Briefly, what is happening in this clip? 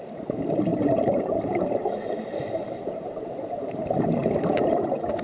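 Scuba diver breathing through a regulator underwater.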